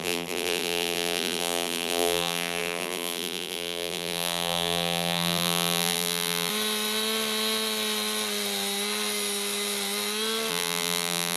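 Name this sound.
chainsaw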